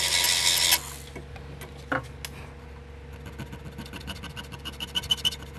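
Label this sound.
file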